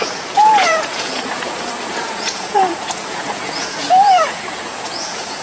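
Young macaques giving three short coo calls, each rising then falling in pitch, about a half, two and a half and three and a half seconds in. Faint high chirps sound between them.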